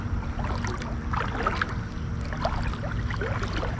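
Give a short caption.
Shallow creek water gurgling and splashing around the legs of a wading angler, over a low steady rumble.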